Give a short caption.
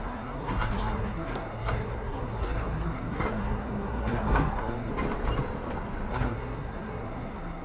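Solaris Urbino 18 articulated city bus running: a steady low rumble with scattered rattles and knocks.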